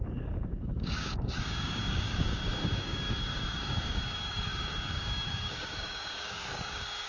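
Cordless DeWalt 18V XR brushless drill running: a short burst about a second in, then one long steady run with a fixed high whine, stopping suddenly near the end.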